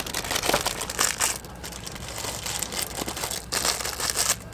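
Irregular rustling and crinkling, in uneven clusters of crackle with short quieter gaps.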